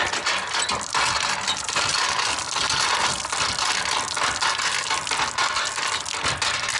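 Hand pump being worked, its metal handle and rod clanking and clicking while water gushes from the spout and splashes onto the concrete.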